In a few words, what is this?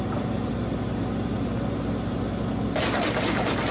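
shaker bottle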